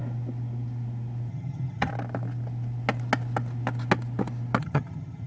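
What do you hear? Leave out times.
Handling noise.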